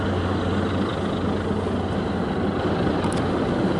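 Steady rumble of ship engines working across the water, with a low hum that fades out about a second in.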